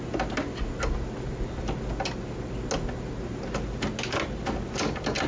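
Irregular small clicks and taps of a snap-on presser foot being fitted to a Janome sewing machine's presser-foot shank, with a sharper pair of clicks a little after four and a half seconds in.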